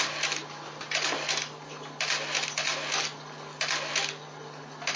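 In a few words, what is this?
camera shutter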